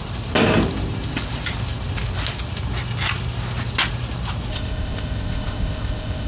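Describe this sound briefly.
Grease fire burning inside a powered-off Weber SmokeFire pellet grill, the bottom grease tray alight: a steady sizzle with sharp crackles and pops scattered throughout.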